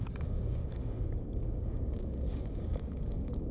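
Wind buffeting the head-mounted camera's microphone: a steady, loud low rumble, with a few faint ticks and rustles from dry leaves and twigs.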